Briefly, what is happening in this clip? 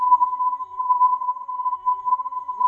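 A steady 1 kHz sine test tone.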